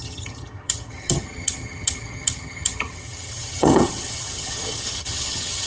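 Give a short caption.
Kitchen food-preparation sounds: knife and utensil clicks and taps.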